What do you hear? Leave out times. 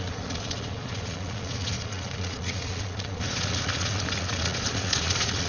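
Food sizzling as it fries in a pan, over a steady low hum.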